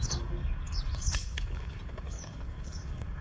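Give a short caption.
Wind rumbling on the microphone.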